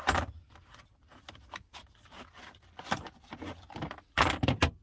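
Clunks and rattles of a storage compartment and the jars and cans in it being handled, in several short bursts, the loudest cluster near the end.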